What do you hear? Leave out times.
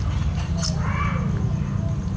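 A baby monkey being washed by hand in a plastic basin of water.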